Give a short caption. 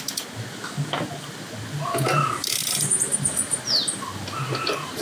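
Hand ratchet wrench clicking as a bracket bolt is loosened.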